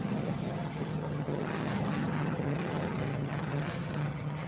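F-22 Raptor's twin jet engines at full power on takeoff: loud, heavy jet noise that peaks about two seconds in with a rapid crackle, then eases off.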